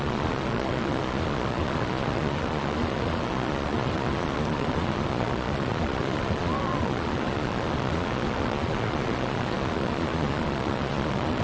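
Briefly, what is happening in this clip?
Waterfall and its stream rushing steadily, the water running high.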